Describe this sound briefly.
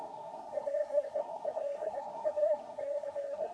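Morse code (CW) signal received on an Elecraft KX2 transceiver's speaker: one steady beeping tone keyed in dots and dashes over a hiss of band noise. It stands well clear of the noise, a very good signal on the freshly tuned magnetic loop antenna.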